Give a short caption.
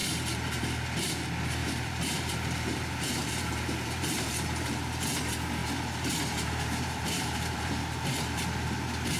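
Massey Ferguson 231 tractor's three-cylinder diesel running steadily under load, driving a Case 200 small square baler.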